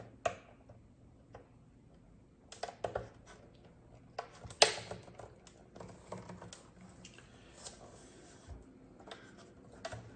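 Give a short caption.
Scattered plastic clicks, taps and scrapes as a screwdriver pries at the clipped-on top grill of a Linksys MX5300 router's plastic case.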